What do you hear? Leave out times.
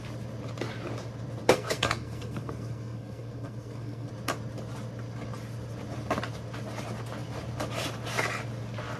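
Cardboard packaging and a plastic bag handled during unboxing: scattered rustling, crinkling and light knocks, over a steady low hum.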